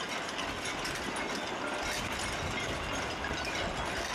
Zürich, Mythenquai, Schweiz - Bootshafen
Segelmasten im Wind. Kleines Flugzeug.